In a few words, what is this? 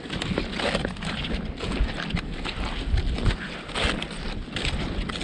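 wind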